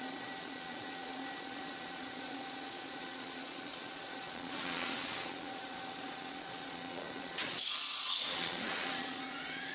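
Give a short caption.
Okuma MB-5000HII horizontal machining center running with a steady hum and several steady tones.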